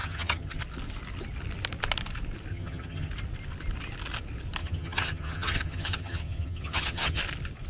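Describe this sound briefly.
Crisp lettuce leaves being sliced with a knife held in the hand, pieces dropping into a metal tray.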